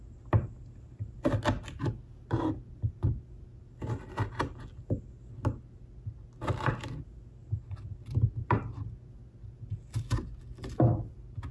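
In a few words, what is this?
knife cutting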